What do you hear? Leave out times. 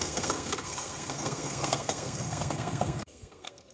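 A small motorcycle running steadily while being ridden, its engine and wind noise loud.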